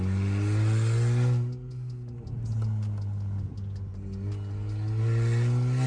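Volkswagen Jetta with a straight-through exhaust accelerating hard in second gear, heard from inside the cabin. The engine note rises for about two seconds, eases off, then climbs again near the end.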